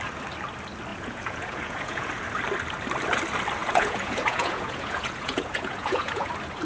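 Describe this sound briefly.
Lake water lapping and splashing against racing kayaks and paddle blades: a steady watery hiss with scattered small splashes and drips.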